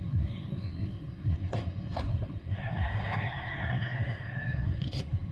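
A rooster crowing once, one long call starting about two and a half seconds in. Just before it, two sharp knocks half a second apart, the louder first, from a machete chopping into a young coconut.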